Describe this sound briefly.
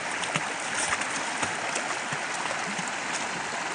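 Shallow rocky creek running steadily over stones.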